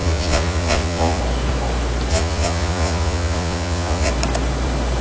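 A handful of faint, irregularly spaced ticks over a steady low hum.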